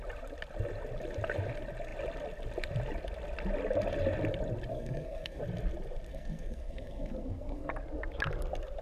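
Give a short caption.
Underwater sound heard through a submerged camera.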